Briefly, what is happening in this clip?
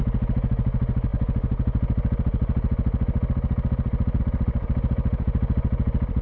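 Off-road motorcycle engine running at steady low revs as the bike is ridden slowly over a rough dirt track.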